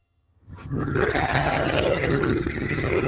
A zombie demonic sound. Support me by checking out my podcast: